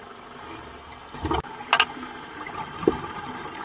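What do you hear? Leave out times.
Sharp, irregular clicks and knocks picked up underwater, about seven of them.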